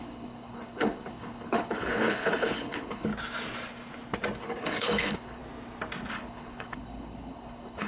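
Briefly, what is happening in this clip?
Hands working clear double-sided nano tape onto 3D-printed PLA enclosure parts.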